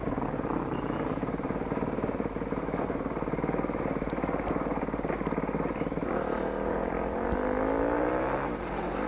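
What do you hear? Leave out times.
Yamaha Ténéré motorcycle engine running on a loose stony track, with the rattle of the bike bouncing over the stones.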